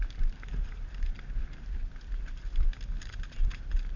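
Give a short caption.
Wind and jostling rumbling on a camera carried by a rider on a moving horse, with scattered clicks and crunches of hooves on corn stubble.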